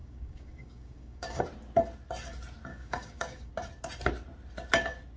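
Wooden spoon stirring syrupy chunks of apple filling in a small nonstick saucepan, knocking against the pan in a run of irregular taps that starts about a second in.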